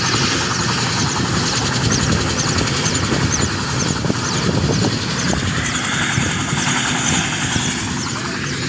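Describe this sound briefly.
Helicopter running, a loud steady whir with a fast, even beat from the rotor.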